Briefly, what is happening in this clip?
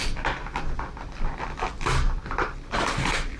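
Foil wrapper of a Yu-Gi-Oh booster pack crinkling and tearing as it is opened by hand, in irregular crackly rustles and clicks.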